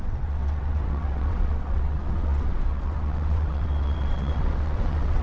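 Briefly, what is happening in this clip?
Steady low rumble of a car driving through city traffic: road and engine noise, strongest in the deep bass.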